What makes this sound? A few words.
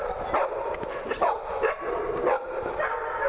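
dog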